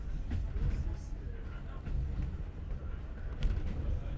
South Devon Railway, Staverton, Totnes, UK - Steam Train Ride on the South Devon Railway.
Steam train journey between Buckfastleigh and Staverton. The sharp snapping sound is the guard clipping tickets. There is also the sound of the creaking carriage and an occasional hoot of the engines whistle. Recorded on a Zoom H5
12 September 2017, 11:10